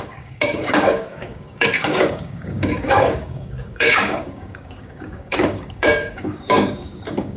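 A metal ladle stirring raw chicken pieces in an aluminium pressure cooker, knocking and scraping against the pot's sides and bottom in irregular clinks, about one to two a second.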